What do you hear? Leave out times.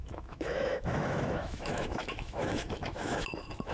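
Close-up mukbang eating sounds: a person chewing and smacking mouthfuls of rice and food, with many short crunches and clicks. The chewing gets denser and louder at a few points.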